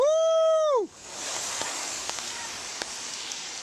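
Rain falling on wet pavement and foliage: a steady hiss that swells in suddenly about one and a half seconds in, with a few sharp drop ticks. Before it, a single held "Woo!" shout.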